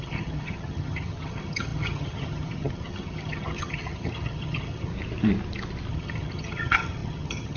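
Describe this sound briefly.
A person chewing soft food.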